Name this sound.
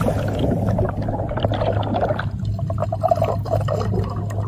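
water bubbles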